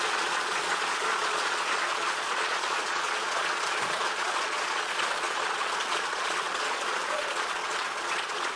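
Audience applauding in a large hall, a steady spatter of many hands clapping that slowly dies away toward the end.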